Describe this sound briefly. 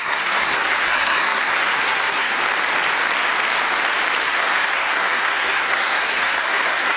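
Large roomful of people applauding, a long sustained ovation.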